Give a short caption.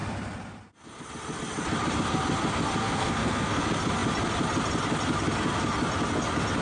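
A large engine running steadily at an even speed, a continuous low drone.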